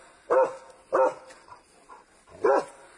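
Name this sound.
dog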